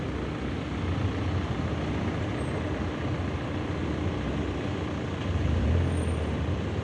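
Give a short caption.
Town street traffic.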